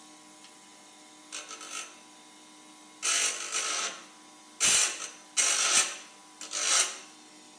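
Bench grinder running with a faint steady hum while a small part is pressed against the wheel in five short grinding touches: a light one about one and a half seconds in, then four louder ones, the longest nearly a second, between about three and seven seconds in.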